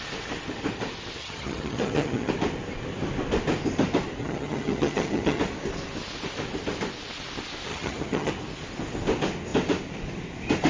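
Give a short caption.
E257-series electric limited express accelerating away from a station: its traction motors whine and rise in pitch, and the wheels click over rail joints in quickening, grouped beats that grow louder as the cars run over the points.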